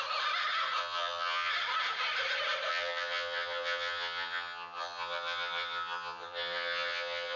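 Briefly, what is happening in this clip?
Laughing kookaburras giving their rapid, cackling laugh calls in long bouts.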